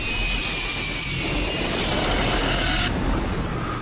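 A loud, steady rushing roar with a deep rumble underneath. The high hiss in it cuts off suddenly about three seconds in, leaving the low rumble.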